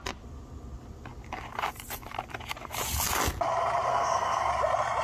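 Small clicks and scraping from plastic toy parts being handled. About three seconds in there is a louder rustle, then a steady buzzing whir that lasts about two seconds near the end.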